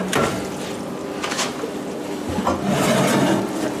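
Oven door being opened: two sharp clunks in the first half second, then a quieter clink and a scraping rattle of metal on metal about three seconds in as the baking pan is drawn off the oven rack.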